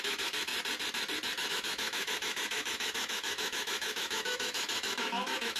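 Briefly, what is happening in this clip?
Spirit box (ghost box) radio scanner sweeping rapidly through stations through its speaker.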